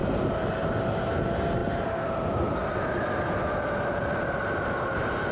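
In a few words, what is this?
electric motorbike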